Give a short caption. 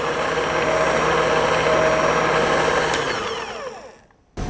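Electric hand mixer running, its wire beaters whipping egg whites into meringue in a glass bowl.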